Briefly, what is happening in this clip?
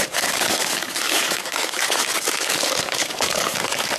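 Thin tissue paper crinkling and rustling as it is unwrapped and crumpled off a porcelain pour-over dripper.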